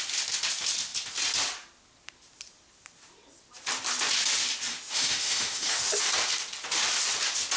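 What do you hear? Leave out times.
A cat pouncing and scrabbling on a large sheet of paper, the paper crinkling and crackling in quick runs of sharp rustles.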